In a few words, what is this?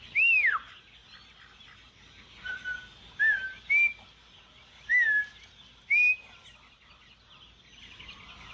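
whistle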